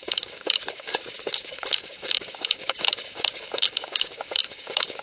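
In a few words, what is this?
dog collar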